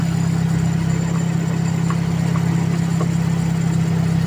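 Toyota Corolla's 2E four-cylinder engine idling steadily.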